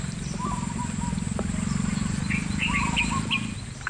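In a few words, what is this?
bird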